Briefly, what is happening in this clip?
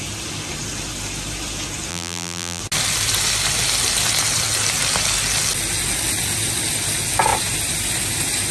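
Meat skewers sizzling on a grill.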